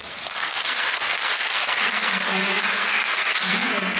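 Audience applauding, building up about half a second in as the band's last chord fades, and then holding steady.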